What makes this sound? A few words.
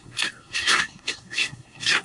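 plastic gloves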